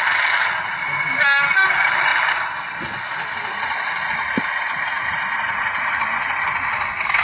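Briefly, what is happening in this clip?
Model Class 37 diesel locomotive running along the layout track.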